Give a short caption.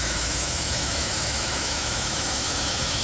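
Steam locomotive blowing off steam.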